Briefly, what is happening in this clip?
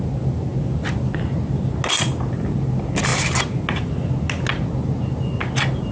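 A handful of short, sharp taps and clicks of small sculpting tools and hands against a wooden work table.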